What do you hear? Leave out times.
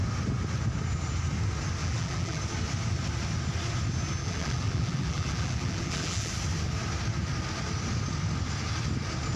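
A vehicle on the move: its engine runs steadily under heavy wind rumble on the microphone.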